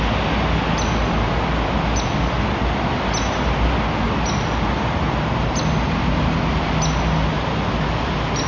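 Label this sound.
animal chirp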